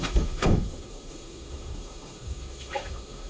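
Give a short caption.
Kitchen tap running into a stainless-steel sink during hand dishwashing, with a few sharp clinks and knocks of dishes.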